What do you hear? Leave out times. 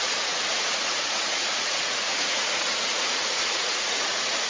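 Small waterfall cascading down a rock face into a pool: a loud, steady rush of water.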